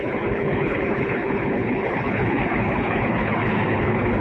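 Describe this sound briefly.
Diesel engine of a parked double-decker coach running steadily: a low rumble with a hum in it that grows louder as the coach gets nearer.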